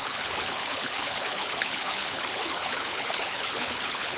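Shallow mountain stream running fast over rocks, a steady rushing and splashing of water.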